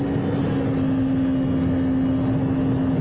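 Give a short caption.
Jet ski engine running at speed.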